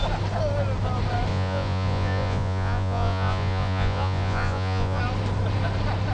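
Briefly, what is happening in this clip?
A skydiving plane's engine and propeller droning steadily inside the cabin, a low even hum.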